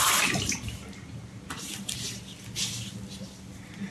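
Bathroom sink faucet running, turned off about half a second in, followed by a few faint brief splashes of water.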